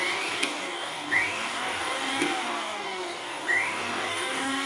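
Electric countertop blender running at speed, churning mint leaves with sugar, lemon juice and water in its jug. The steady motor whir has a whine that sweeps upward three times, with a few light knocks.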